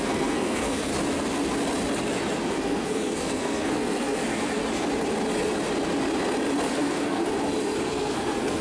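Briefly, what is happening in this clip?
Freight train of covered hopper cars rolling past at close range: steady rumble and clickety-clack of steel wheels on the rails.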